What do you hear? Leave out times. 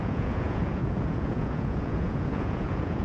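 Steady, loud rush of wind over a camera mounted on the wingtip of a light plane in flight, with the plane's engine running underneath.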